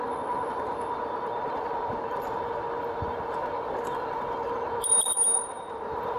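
2018 RadRover electric bike's geared hub motor whining steadily under power as it rides at speed, over tyre and wind noise. A brief high-pitched ringing of a few quick strikes comes about four and a half seconds in.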